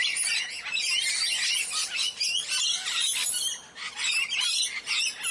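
Parrots chattering: many short, high-pitched chirps and squawks overlapping one another.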